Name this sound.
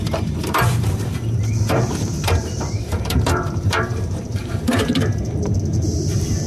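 fuse box cover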